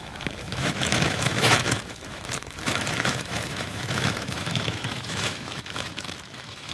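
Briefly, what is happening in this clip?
Hands tearing and prying a beefsteak fungus (Fistulina hepatica) off an oak trunk: irregular crackling, tearing and crunching.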